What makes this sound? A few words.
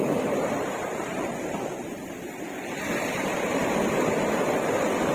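waves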